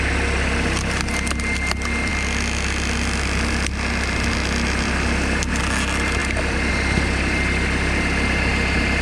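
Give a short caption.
Homemade tractor engine running steadily while it drives a hydraulic log splitter, with a steady high whine above the engine. Wood creaks, cracks and splits as the ram forces a log through the wedge.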